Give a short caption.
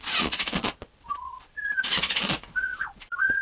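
A cordless drill drives drywall screws in five short, loud bursts of rapid clattering, each setting a screw head just into the paper. Between the bursts a man whistles a wandering tune.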